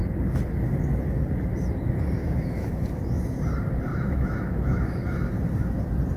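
A crow cawing, a quick run of about six caws about three and a half seconds in, over a steady low rumble.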